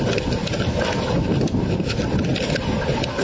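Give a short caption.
Strong wind buffeting the microphone over a choppy sea from a small outrigger boat: a loud, steady rush broken by many quick crackles, with the sea washing around the hull.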